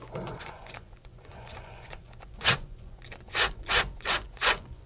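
DeWalt cordless driver backing a screw out of the air conditioner's wire clip: a sharp click about two and a half seconds in, then four short bursts about a third of a second apart as the screw is driven out.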